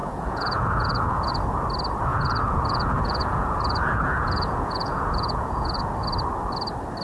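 A cricket chirping steadily, about two short pulsed chirps a second, stopping shortly before the end, over a rushing wind that swells and eases every couple of seconds.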